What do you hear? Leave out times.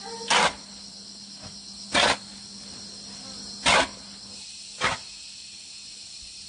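Shovel scooping and turning a pile of sand and gravel on a concrete floor.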